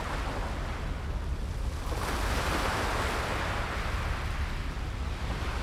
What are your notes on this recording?
Surf at the cobblestone beach of Dover with the rumbling of the ferryboats' engines at the Eastern Docks in the background.